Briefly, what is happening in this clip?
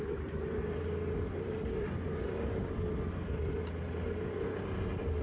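Snowmobile engine running steadily under way.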